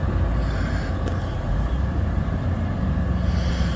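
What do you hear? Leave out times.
Street traffic: a steady low rumble with an engine hum that fades in and out.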